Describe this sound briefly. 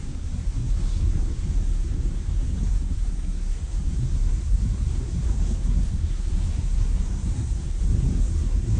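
Strong wind buffeting the microphone: a loud, steady low rumble that rises and falls with the gusts.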